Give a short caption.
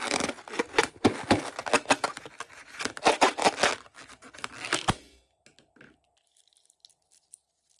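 A slime-filled rubber balloon squeezed and rubbed between the hands, giving a loud, dense crackling rubbing noise full of sharp clicks.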